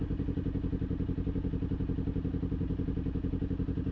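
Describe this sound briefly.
Kawasaki Ninja 400 parallel-twin motorcycle engine running at a steady note.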